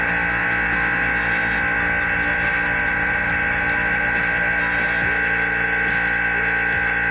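Vacuum pump running steadily with an even high whine, drawing a vacuum chamber down from about half an atmosphere.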